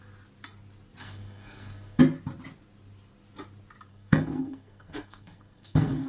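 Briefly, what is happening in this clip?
Drip coffee maker brewing.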